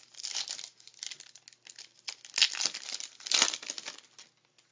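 Foil wrapper of a 2012 Panini Prestige football card pack crinkling and tearing as it is ripped open by hand, with the two loudest rips about two and a half and three and a half seconds in.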